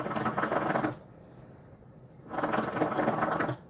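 Water bubbling in a shisha (hookah) base as someone draws on the hose, in two bursts of about a second each with a short pause between.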